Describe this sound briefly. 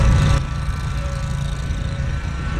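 Petrol engine of a stand-on commercial mower running.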